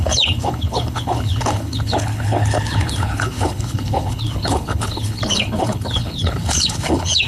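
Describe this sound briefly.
Chickens clucking, with many short high falling peeps throughout, over small clicks and chewing from puppies eating out of a metal basin.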